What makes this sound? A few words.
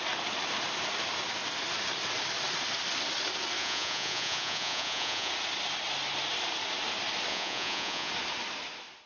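model train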